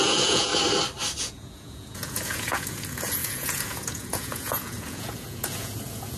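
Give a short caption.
Mac and cheese sizzling in a small pan on a lit canister camp stove, with a spatula stirring and scraping against the pan in scattered clicks.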